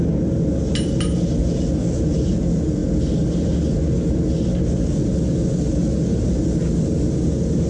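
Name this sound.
hammer and forge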